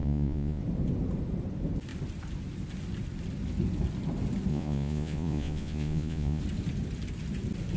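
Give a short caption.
Thunderstorm: long rolling thunder with rain starting to fall.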